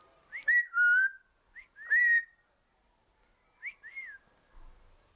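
African grey parrot whistling: a quick run of clear, loud whistled notes, some sliding up and down in pitch, about half a second in, then two short, softer whistles around three and a half seconds in.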